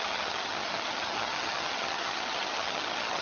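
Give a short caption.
Whitewater river rapids rushing steadily over rocks.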